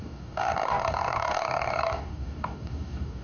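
Calligraphy pen nib scratching across paper: a short, faint scratch, then a longer, louder, buzzing rasp of about a second and a half as a long ink stroke is drawn, followed by a light tap of the pen.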